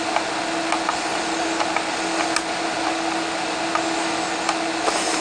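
Steady background hiss with a low, steady hum and scattered faint clicks.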